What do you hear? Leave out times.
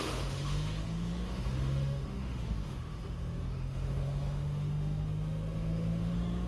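A car's engine and road rumble, heard from inside the cabin while driving.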